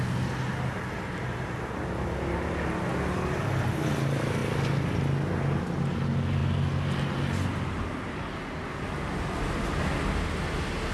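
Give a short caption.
Road traffic: a steady hum of motor vehicles.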